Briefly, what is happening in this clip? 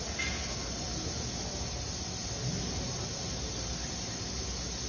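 Steady, high-pitched air hiss in a robotic press-brake cell.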